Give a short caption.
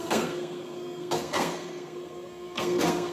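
A powered press runs with a steady hum and comes down on a red-hot steel knife blade about a dozen times at irregular intervals, each stroke a sharp metallic strike, some of them in quick pairs.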